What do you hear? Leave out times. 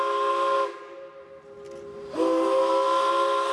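Small steam locomotive's whistle blowing three long blasts with short gaps between them, the third the longest.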